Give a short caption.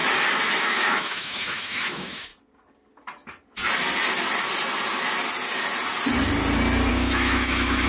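Compressed air hissing from an air-hose nozzle onto a hot MagnaCut blade clamped between aluminum quench plates, cooling it fast during the plate quench.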